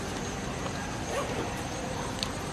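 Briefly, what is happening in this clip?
Steady low rumbling outdoor background noise, with a faint steady high whine above it and a few faint clicks.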